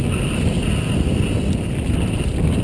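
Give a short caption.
Mountain bike descending a dirt singletrack: tyre rumble and wind buffeting a helmet-mounted camera's microphone, swelling and easing with speed.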